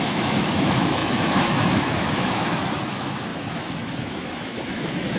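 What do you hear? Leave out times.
Small Baltic Sea waves washing in over a stony shore of pebbles and boulders.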